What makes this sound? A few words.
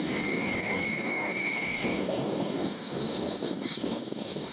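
zipline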